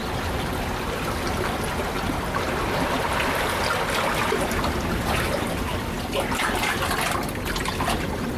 Imowzod, Ponso no Tao - Sound tide
Hiding in the rock cave, Sound of the tide
Zoom H2n MS +XY
Lanyu Township, Taitung County, Taiwan, 29 October 2014